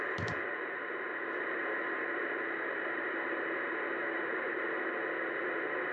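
CB radio on channel 19 AM giving a steady, loud hiss of static through its speaker, with a short click about half a second in.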